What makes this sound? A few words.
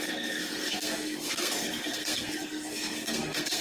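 running water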